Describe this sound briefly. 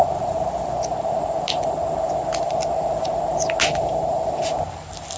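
Slime crackling and popping as hands press and squish it in a glass bowl.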